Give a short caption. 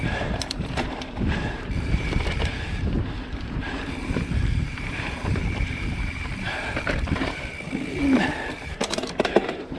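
Mountain bike ridden along a dirt forest trail: tyres rumbling over the ground and the bike rattling.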